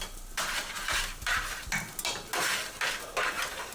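Metal spatula scraping and chopping sliced döner meat on a perforated stainless-steel tray: a quick run of short scrapes and clacks, about two to three a second.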